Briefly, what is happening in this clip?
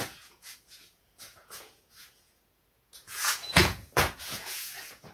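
A series of irregular knocks, bumps and rustles in a small room.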